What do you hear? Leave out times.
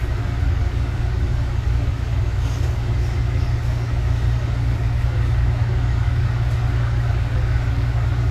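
Cabin noise of a Bombardier ART 200 linear-induction-motor light rail car slowing into a station.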